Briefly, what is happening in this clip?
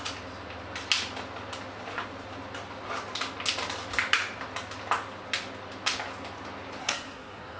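Plastic food tray and packaging handled over a stainless steel mixing bowl.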